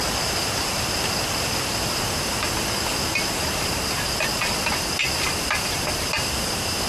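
Steady chorus of crickets chirping. Over it, from about two and a half seconds in, a scattering of light clinks of a small cooking pot and utensil against a plate as cooked noodles are lifted out, the three loudest clinks close together near the end.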